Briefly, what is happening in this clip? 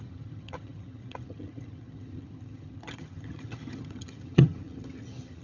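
Camera speedlight's zoom head motor running in short bursts.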